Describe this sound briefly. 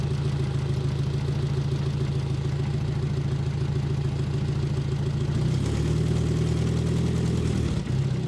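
Renault Dauphine Gordini's rear-mounted four-cylinder engine idling steadily, just started after months of standing.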